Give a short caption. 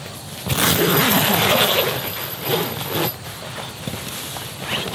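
Morning forest ambience with animal and bird calls: repeated calls that glide in pitch.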